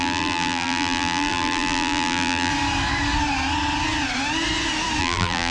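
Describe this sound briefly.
GEPRC Cinelog 35 cinewhoop's brushless motors and propellers whining, the pitch rising and falling with throttle.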